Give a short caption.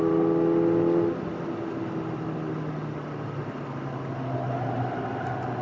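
Ford Fiesta ST's turbocharged 1.6-litre four-cylinder engine heard from inside the cabin under hard acceleration on track. The engine note climbs in pitch, falls back.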